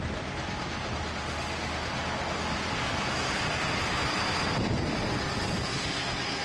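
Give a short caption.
ALCo-design WDM-class diesel locomotive working hard under load as it hauls a passenger train, its engine throbbing over the rumble of wheels on the rails. The sound swells louder as the train approaches.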